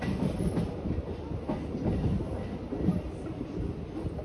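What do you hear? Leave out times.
Mumbai suburban local train (an electric multiple unit) running along the track, heard from the open doorway of a coach.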